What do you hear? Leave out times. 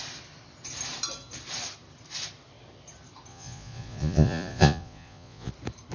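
Jato, a Nepali rotary hand quern.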